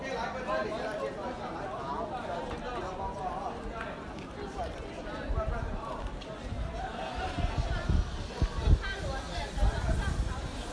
Soundscapes > Urban
Street Ambience near Wat Phra Kaew, Bangkok, Thailand (Feb 23, 2019)
Field recording near Wat Phra Kaew, Bangkok, Thailand, on February 23, 2019. Captures temple surroundings, street sounds, tourists, and local atmosphere.
street, ambient, Bangkok, tourists, Kaew, Wat, Thailand, urban, soundscape, Phra, temple